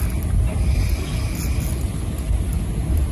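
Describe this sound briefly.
Low rumble of wind buffeting the microphone, rising and falling unevenly.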